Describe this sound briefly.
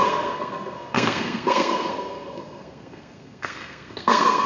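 A basketball bouncing on a hardwood gym floor and hitting the hoop, about a dozen sharp hits at uneven spacing, each echoing in the big hall.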